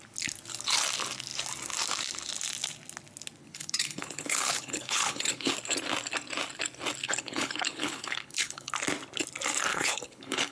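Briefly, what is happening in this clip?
Crispy spicy fried chicken being bitten and chewed close to the microphone: dense crackly crunching, with several louder bites standing out.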